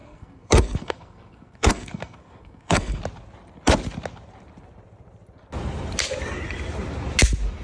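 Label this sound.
pistol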